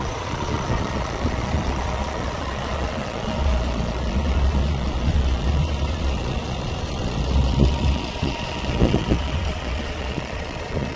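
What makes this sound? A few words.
truck engine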